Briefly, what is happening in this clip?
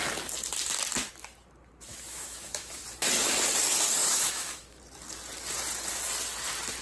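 Plastic bag and packaging crinkling and rustling as a handbag is unwrapped by hand, in uneven handfuls with a few brief pauses.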